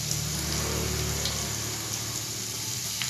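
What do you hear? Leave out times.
Hot oil sizzling steadily in a kadai as tadka spices fry (cumin and mustard seeds, bay leaves, dried red chilli, green garlic and grated ginger), with a few sharp crackles and a low hum underneath.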